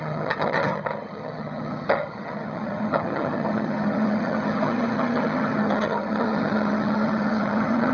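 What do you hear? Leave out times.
Tracked hydraulic log loader's diesel engine running steadily as the grapple lifts and swings logs, its pitch wavering slightly with the hydraulic load.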